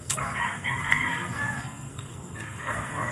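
Rooster crowing twice, each crow lasting about a second and a half, with a single sharp click just before the first crow.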